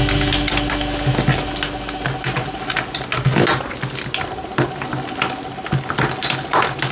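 Glitter slime being squeezed, stretched and folded by hand: soft, irregular sticky clicks and squelches as it pulls apart and presses together.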